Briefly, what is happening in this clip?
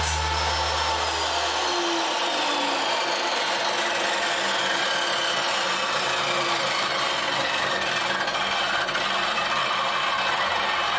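Homemade table saw coasting down after a crosscut.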